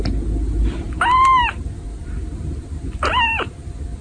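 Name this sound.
kitten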